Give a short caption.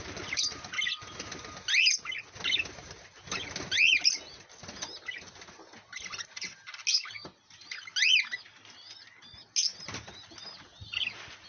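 Caged pet parrots, budgerigars and a lovebird, chirping.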